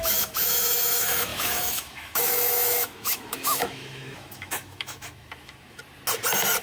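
Bosch cordless drill-driver driving screws into pine, running in bursts: about two seconds, then a shorter, louder burst, then another short burst near the end. Scattered clicks and knocks come between the bursts.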